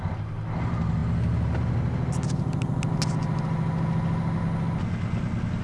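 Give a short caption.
Diesel truck engine running steadily on the road, heard from inside the cab. It has a freshly replaced rocker arm shaft and newly set valve clearances, and runs smoothly.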